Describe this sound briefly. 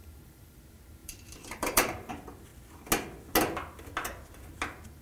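Phillips screwdriver turning screws into a metal dryer door hinge: a scatter of faint, short metallic clicks and scrapes.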